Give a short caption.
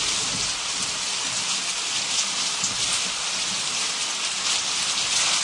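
Steady rain falling with thunder.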